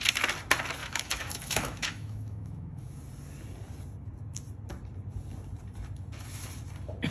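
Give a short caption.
Pattern paper rustling and sliding on a worktable in short bursts as the sheets are handled and marked.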